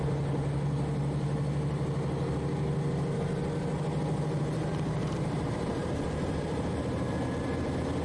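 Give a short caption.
KiHa 40 diesel railcar under way, heard from on board: its N-DMF13HZI diesel engine runs steadily over the rumble of the wheels on the rails. Fainter tones slowly rise in pitch.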